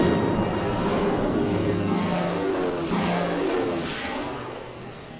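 Piston aircraft engines droning overhead at night, several engine tones sliding down in pitch as the planes pass, then the drone fading away near the end.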